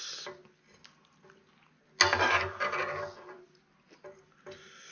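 Close-miked eating sounds: a metal spoon scooping and scraping spicy seafood noodle soup from a frying pan, with a louder wet slurp-like burst about two seconds in.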